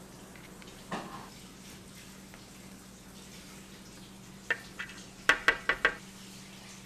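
Metal kitchen utensils clinking against cookware: one soft knock about a second in, then a quick run of about six sharp clinks in the middle, over a steady low hum.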